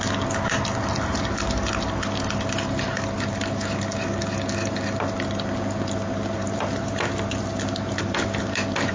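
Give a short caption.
Small dog chewing and gnawing a raw meaty bone, with scattered sharp crunches and clicks, over a steady low hum.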